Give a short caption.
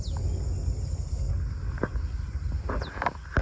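Outdoor field ambience.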